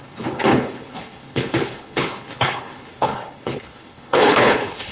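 Stainless-steel dishes and utensils knocking and clinking against each other and the wooden table. There is a string of about eight separate clatters, the loudest a little over four seconds in.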